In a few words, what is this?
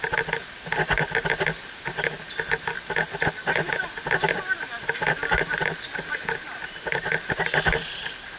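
helmet camera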